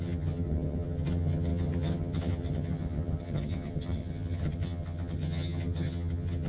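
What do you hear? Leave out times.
Car engine running as the car is driven along a rough dirt track, heard from inside the cabin; the engine note rises and drops several times.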